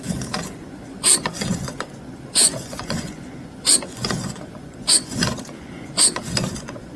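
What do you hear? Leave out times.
A small brass blade scraping grooves into a block of soap.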